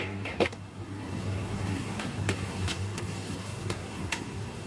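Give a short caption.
Chopped onion, capsicum and tomato sizzling as they fry in oil in a stainless steel pan, stirred with a spatula.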